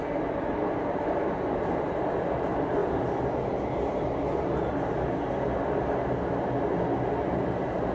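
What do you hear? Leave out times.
Inside a Singapore MRT Circle Line train running underground.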